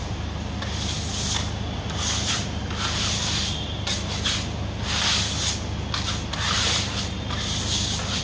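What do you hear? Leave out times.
Hand trowels scraping screeding paste across a rendered wall in repeated short strokes, over a steady low hum.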